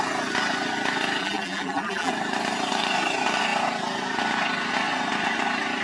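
Small vehicle engines idling steadily: the putter of three-wheeler auto-rickshaws and a car held up on the road.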